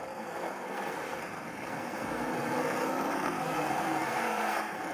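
Several BriSCA F1 stock cars' V8 engines running together on a shale oval, at different pitches, growing louder from about two seconds in as the cars come closer.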